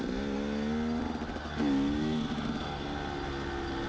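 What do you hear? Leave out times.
KTM 300 EXC two-stroke dirt bike engine, heard from the rider's own bike, revving up and down over and over as the throttle is worked on a rough rocky trail.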